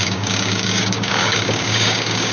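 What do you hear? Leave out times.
A sportfishing boat's engine running steadily.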